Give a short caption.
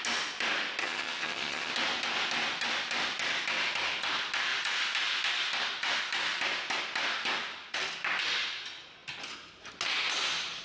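Metalworking hammer striking a strip of sheet steel in rapid, steady runs of blows, folding its edge over a steel bench edge, with a few short pauses between runs.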